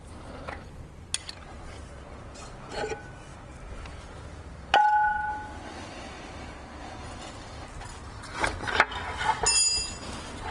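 Metal clinks and knocks of tools and an outboard gearbox (lower unit) as its last bolt comes out and it is worked loose from the leg. About halfway, one sharp metallic clank rings on for about a second, and a short higher metallic ring comes near the end among more clicks.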